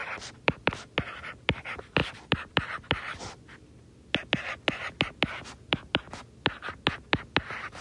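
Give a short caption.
Stylus writing on a tablet screen: scratchy pen strokes broken by many sharp taps as each stroke begins and ends, with a couple of brief pauses between numbers.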